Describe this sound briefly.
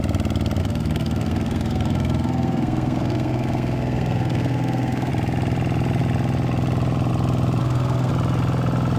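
Vikyno RV 125-2 two-wheel tractor's single-cylinder diesel engine running steadily while the tractor works through a flooded paddy field.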